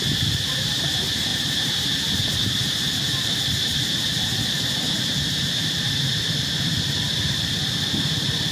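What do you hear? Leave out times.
Steady insect chorus, a continuous high buzzing at several pitches at once, unbroken throughout.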